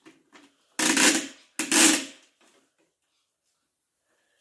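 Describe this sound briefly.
Irregular knocks and clatter of plastic toys being handled, a toy toothbrush and a toy vacuum cleaner.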